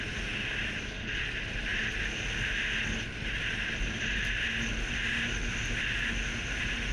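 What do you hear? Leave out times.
Snowmobile riding at speed: a steady rush of engine, track and wind noise.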